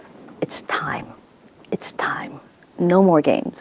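A person speaking softly in a whisper, then a short phrase in a normal voice about three seconds in.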